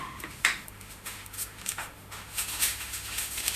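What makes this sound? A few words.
piping bag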